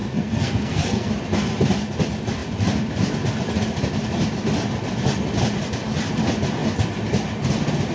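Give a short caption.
Tamil Nadu Express passenger train running along the track, its wheels clattering over the rail joints over a steady rumble.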